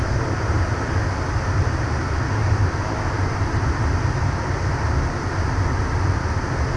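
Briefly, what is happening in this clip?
Steady in-flight cockpit noise of a Cessna Citation CJ3 business jet: a deep rumble of airflow and engines with an even hiss over it.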